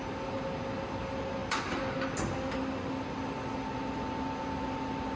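CNC turning center running with a steady machine hum carrying several constant tones. A sharp metallic clunk from the machine's mechanism comes about one and a half seconds in, followed by a lighter click.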